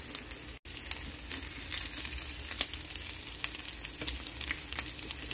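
Egg and pastry pancake frying in an oiled pan: a steady sizzle with scattered small crackles, cutting out for an instant about half a second in.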